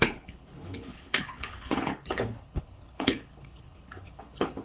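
A metal fork clicking and scraping against a plate as sauce-covered fries are picked up, about four sharp clicks with a few short, softer wet food sounds between them.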